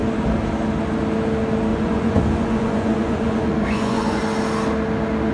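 Doosan Puma 480XL CNC lathe humming steadily at a standstill, with a short click a little after two seconds and a hiss lasting about a second from about four seconds in.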